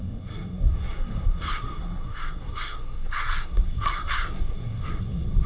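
Crows cawing in a flock: short calls come one after another about every half second, some overlapping, over a steady low rumble.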